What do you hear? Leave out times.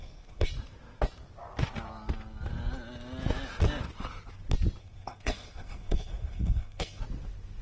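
Irregular sharp slaps of hands hitting a large inflatable ball as it is batted back and forth, with softer thuds on the trampoline mat between them.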